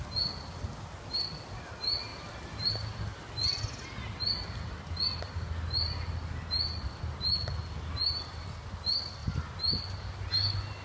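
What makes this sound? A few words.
bird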